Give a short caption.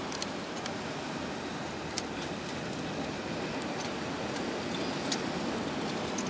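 Steady rushing wash of the sea on a rocky shore, with a few faint small clicks.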